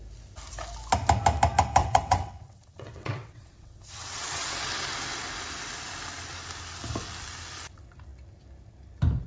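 A spoon stirs toasting rice and diced vegetables in a pot, clicking against it in a quick run of about ten strokes. Then blended liquid is poured from a blender jar onto the hot rice and sizzles with a loud hiss for about four seconds before cutting off. A short thump follows near the end.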